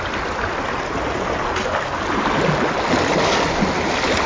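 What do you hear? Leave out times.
Steady noise of sea water washing against a jetty, mixed with wind on the microphone.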